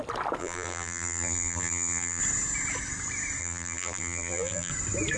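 Amazon rainforest ambience: a steady high insect drone sets in about half a second in, with scattered short chirps over a low background hiss.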